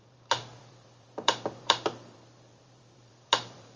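Computer mouse button clicking: about six short, sharp clicks at irregular intervals, some in quick pairs.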